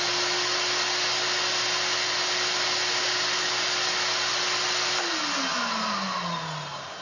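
Shop vac running steadily at full speed, sucking through a water-bucket particulate trap on a bead-blast cabinet whose vent is capped, so it is pulling against a sealed cabinet. About five seconds in it is switched off and winds down, its pitch falling.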